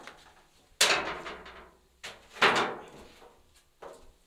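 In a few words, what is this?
bangs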